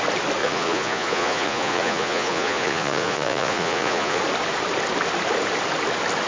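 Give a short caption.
Mountain stream running over boulders, with a small cascade pouring into a pool: a steady sound of flowing water.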